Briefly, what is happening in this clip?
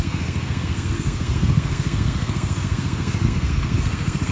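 Low, steady, fast-pulsing throb of an engine running somewhere in the background.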